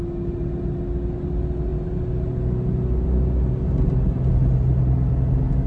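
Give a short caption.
Jeep Cherokee XJ's engine and road noise heard from inside the cabin while it accelerates, a steady low drone.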